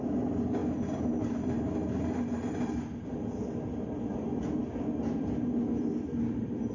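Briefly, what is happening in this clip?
Express train's coaches rolling along a station platform, heard from an open coach doorway: a steady rumble of wheels on rail with a low hum and a few faint clicks.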